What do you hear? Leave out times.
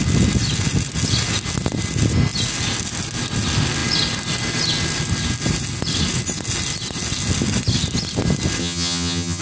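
Stick (shielded metal arc) welding arc crackling steadily as an electrode is run along a weld.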